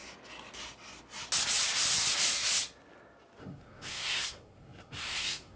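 Dried drywall joint compound being sanded by hand, abrasive rubbing against the wall in strokes. A few short strokes come first, then a steady run of about a second and a half, then quieter, shorter strokes.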